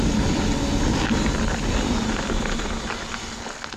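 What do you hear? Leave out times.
Mountain bike ridden fast down a dirt singletrack.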